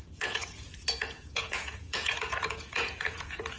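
Steel spoon stirring chia seeds in water in a stainless steel bowl, clinking against the bowl's side in an uneven string of sharp ringing taps, two or three a second.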